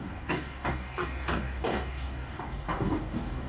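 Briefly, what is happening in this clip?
Irregular sharp knocks and taps of work going on in a wood box workshop.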